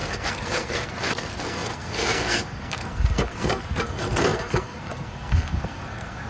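Hiking boots scrubbed against the stiff bristle brushes and metal grate of a boot-cleaning station, a series of rough scraping strokes that scrape mud off the soles. The strokes come faster and heavier, with low scuffs and thumps, from about two and a half to four and a half seconds in.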